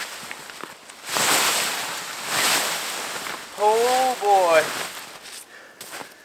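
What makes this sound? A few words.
tent fabric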